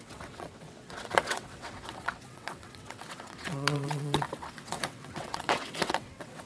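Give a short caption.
Foil trading-card booster packs crinkling and being torn open by hand, with cards rustling between the fingers in short irregular bursts.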